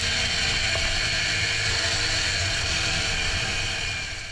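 TVS Apache RTR 160 4V's single-cylinder engine running while the motorcycle is ridden, with wind rushing over the microphone. The sound drops off near the end.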